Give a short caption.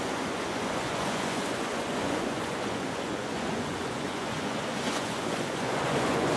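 Choppy water and a large motor yacht's bow wave and wake rushing, with wind buffeting the microphone. A low engine drone swells up out of the water noise a few times.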